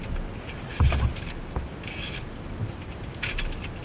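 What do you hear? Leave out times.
Handling noise in the cockpit of a shut-down Cessna 172: scattered small clicks and rustles of gear being moved.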